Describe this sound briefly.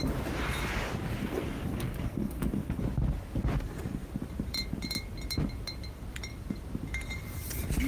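Glass wine bottles being tapped and clinking in a wooden rack, in quick clusters of light taps that each ring briefly and high. Soft rubbing and sliding noises come in between as the bottles are handled.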